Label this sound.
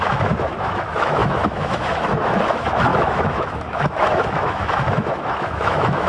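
water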